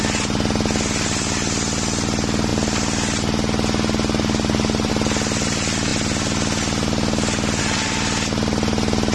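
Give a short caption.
Table circular saw ripping waru wood boards: the saw's drive hums steadily, and a high hissing rasp of the blade cutting rises and falls in several stretches as each board is pushed through.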